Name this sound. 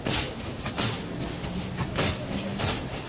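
footsteps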